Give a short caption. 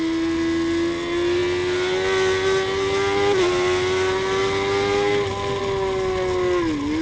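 Suzuki GSX-R inline-four sportbike engine at high revs, heard from a camera mounted on the bike. The engine note rises and falls as the rider opens and eases the throttle.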